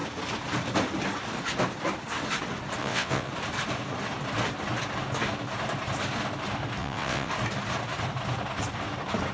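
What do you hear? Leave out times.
A Candy Grand'O Plus GOF 472 and a Hoover OPH616 washing machine spinning with bricks in their drums: a loud, continuous clattering and banging as the bricks pound round the drums and the unbalanced machines shake themselves apart, with heavier bangs scattered through as the machines come down onto the ground and break up.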